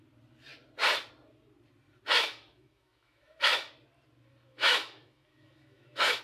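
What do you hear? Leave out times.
A toner cartridge knocked repeatedly against the work table.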